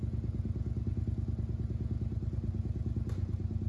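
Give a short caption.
Suzuki SV650 V-twin with a carbon M4 exhaust idling steadily.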